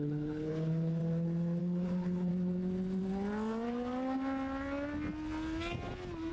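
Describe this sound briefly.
Motorcycle engine running under way at a steady high note that rises and dips slightly with the throttle.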